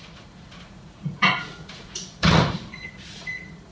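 Microwave oven being loaded and started: a knock as the mug goes in, the door shut with a loud thud about halfway through, then a run of short keypad beeps about every half second as the cooking time is entered.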